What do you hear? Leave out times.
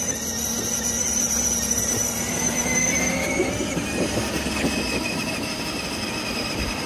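12V electric ride-on toy car driving on asphalt: a steady electric-motor and gear whine that drifts slightly up and down in pitch, over the rumble of its hard plastic wheels rolling on the road.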